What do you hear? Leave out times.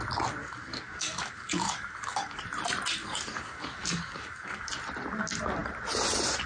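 Someone biting and chewing chicken feet close to the microphone, with many irregular sharp crunches and clicks.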